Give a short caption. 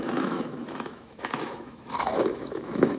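Biting and chewing dry, powdery white chunks.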